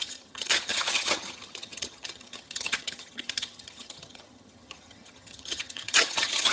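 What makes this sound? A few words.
foil wrapper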